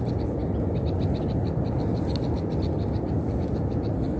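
Steady low outdoor rumble of wind and water at the waterside, with a faint high chirping that pulses evenly about six to seven times a second.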